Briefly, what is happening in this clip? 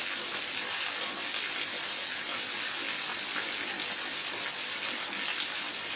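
Waterfall: a steady rush of falling water, an even hiss that doesn't change.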